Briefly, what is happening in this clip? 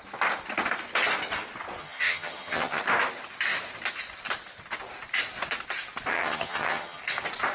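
Small wooden garage being pushed over by hand: the timber frame creaks and cracks in a run of sharp snaps.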